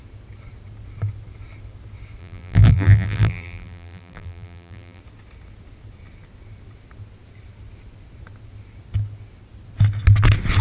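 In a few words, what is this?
camera handling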